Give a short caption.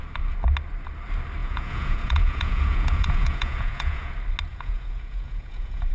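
Downhill mountain bike ridden fast over a rough dirt trail, heard from a helmet-mounted camera: a constant wind rumble on the microphone, with frequent irregular knocks and rattles from the bike over bumps.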